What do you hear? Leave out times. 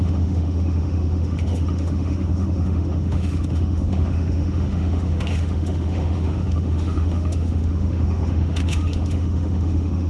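A boat's outboard motor idling with a steady low hum.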